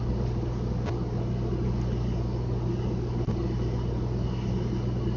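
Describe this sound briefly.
Glass electric kettle heating water, not yet at the boil: a steady low rumble.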